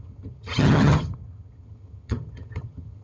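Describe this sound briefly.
Cordless drill driving a long screw into a wooden sled runner: two short bursts of the motor, a few small clicks.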